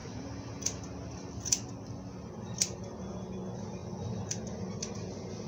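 Scissors snipping hair during a haircut: five short, sharp snips at uneven intervals over faint room tone.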